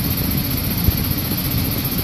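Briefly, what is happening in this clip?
Air conditioner unit running with a steady low hum.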